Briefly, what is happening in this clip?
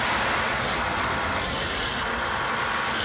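Heavy earth-moving machine's diesel engine running hard, with a high whine that drifts slowly in pitch.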